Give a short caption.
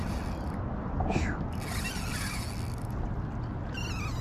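Shimano Sahara 2500 spinning reel giving line under a hooked fish.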